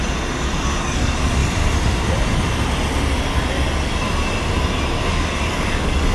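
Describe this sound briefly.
Steady low rumble with a hiss over it and no distinct events.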